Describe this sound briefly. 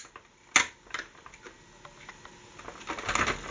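Sharp plastic clicks from a toy articulated trolleybus being handled, its trolley poles moved by hand.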